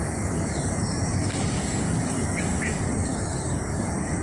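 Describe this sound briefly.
Steady outdoor background rumble and hiss.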